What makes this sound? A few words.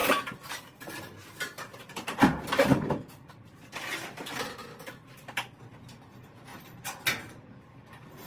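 garage door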